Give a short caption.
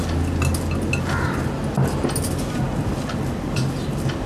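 Hands kneading soft dough in a glass mixing bowl.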